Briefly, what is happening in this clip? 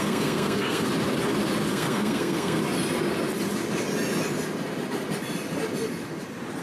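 Coal train's hopper cars rolling along the rails as the last cars pass and pull away, the rumble of the wheels fading steadily, with a few sharp wheel clicks late on.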